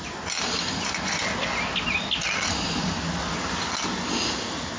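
Aerosol spray-paint can being shaken, its mixing ball rattling inside in a few sharp, irregular clacks.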